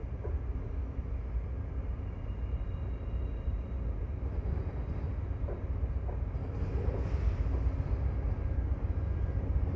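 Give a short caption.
A train's cars rolling past on the rails.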